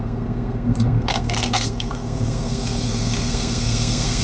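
Butter squeezed from a squeeze bottle onto a hot electric skillet and sizzling. A few short clicks come early, then the sizzle hiss rises about two seconds in and holds steady over a low hum.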